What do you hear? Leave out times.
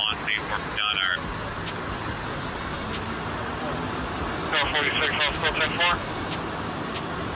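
Steady outdoor roar like traffic noise.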